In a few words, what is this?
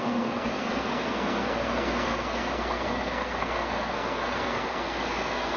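garbage truck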